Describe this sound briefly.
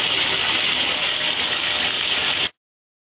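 Bathtub faucet running, water gushing steadily into a shallow bath.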